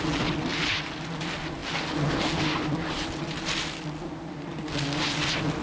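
A swarm of honeybees stirred up at their open comb, buzzing as a steady low drone close to the microphone, with a rushing noise that swells and fades every second or so.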